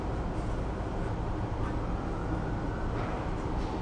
porto, r. de passos manuel - maus habitos, roof
maus habitos, location of the futureplaces festival, roof terrace, preparations, ventilation